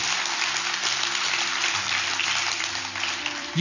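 Congregation applauding steadily in a large auditorium, a dense even patter of many hands.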